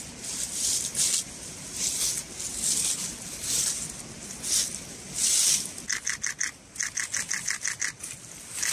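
Footsteps crunching through dry fallen leaves, a step about every second, then a quicker run of short, crisp rustles and crackles in the leaf litter near the end.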